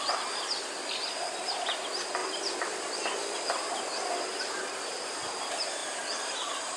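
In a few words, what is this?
nestling birds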